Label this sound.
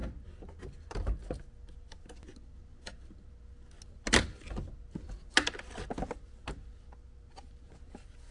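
hand tools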